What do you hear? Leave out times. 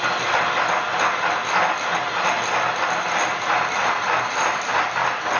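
Electric hand mixer running at high speed, its beaters whipping butter in a glass bowl.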